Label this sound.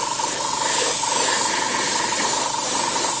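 airbrush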